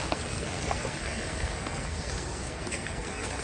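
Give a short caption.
Wind buffeting and surf noise on a beach: a steady low rumble with scattered light ticks.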